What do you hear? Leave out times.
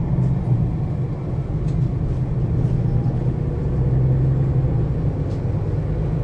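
2013 Setra S 415 NF city bus running while driving: a steady low rumble from the engine and drivetrain, with a faint whine that slowly rises and falls in pitch.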